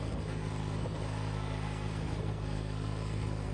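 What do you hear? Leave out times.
Engine of a Kubota running steadily at a constant speed, with the rumble and hiss of the ride on a gravel road.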